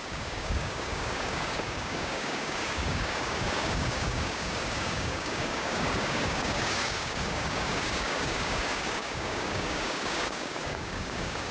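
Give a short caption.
Ocean surf breaking and washing against rocks, swelling and easing, with wind rumbling on the microphone.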